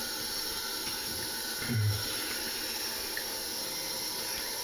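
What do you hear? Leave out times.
Steady faint hiss of a bathroom tap running into the sink while the face is rinsed.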